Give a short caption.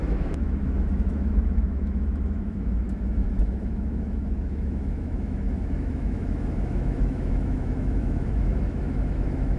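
A 1971 Dodge Challenger convertible cruising, heard from inside the car: steady engine and road rumble.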